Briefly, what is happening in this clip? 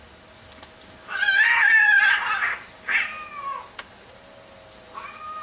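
Two tomcats fighting.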